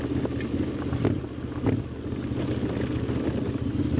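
Honda X-ADV 750's parallel-twin engine running through a full Akrapovic exhaust at a steady engine speed.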